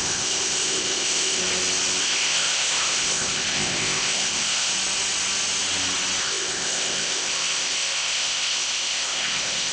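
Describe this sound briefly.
Blade mCP X BL micro RC helicopter in flight, heard through its onboard camera: its electric motors give a loud, steady high-pitched whine over the hum of the spinning rotor.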